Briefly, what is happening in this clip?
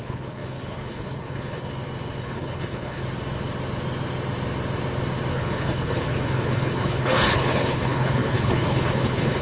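Fire engine's engine running steadily at pumping speed to drive its pump.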